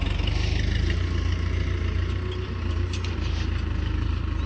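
Swaraj tractor's diesel engine running steadily beside a hitched trolley, a deep, even chugging with a fast regular beat.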